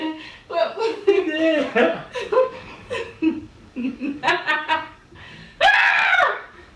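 Playful laughing and squealing voices with no clear words, then one loud scream lasting under a second about five and a half seconds in.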